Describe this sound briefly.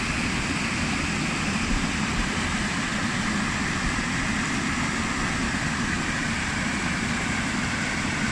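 Water of a small waterfall and rocky stream rushing steadily over stones.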